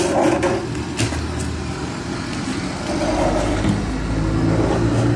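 Cat purring steadily, a low rumble that swells slightly in the second half. A few light clicks or rustles sound in the first second or so.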